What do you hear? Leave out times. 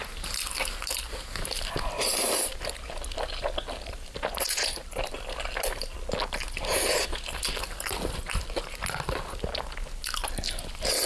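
Close-miked eating of wide flat noodles in chili oil: steady wet chewing and lip smacks.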